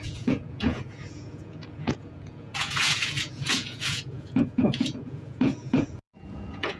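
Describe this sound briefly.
Kitchen handling sounds as pide is laid on a baking tray: scattered sharp knocks and clatters.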